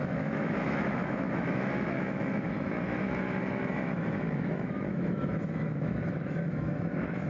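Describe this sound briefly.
A pack of tuned automatic scooters' small single-cylinder engines running together as the bikes roll slowly forward, a loud, steady, dense drone.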